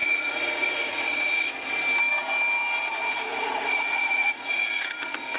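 Bandsaw running with a steady high whine as its blade trims the edge of a molded leather pouch held in its mold.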